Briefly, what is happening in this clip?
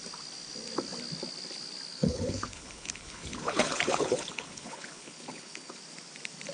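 Canoe paddling: paddle strokes in the water with scattered knocks against the hull and splashes. A thin high tone comes and goes several times.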